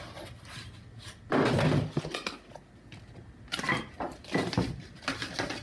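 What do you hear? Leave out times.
Packing being handled and pulled from a shipping box: cardboard, plywood packing pieces and bubble wrap rustling and knocking.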